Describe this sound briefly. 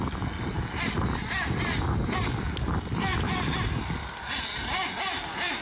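Nitro engine of a Kyosho Inferno Neo ST 3.0 RC truck being driven on track, revving up and down over and over as the throttle is worked.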